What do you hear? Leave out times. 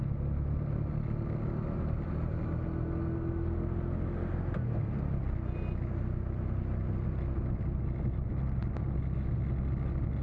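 Steady engine drone with road and wind noise from a vehicle moving through heavy highway traffic, with a few brief higher tones from the surrounding traffic.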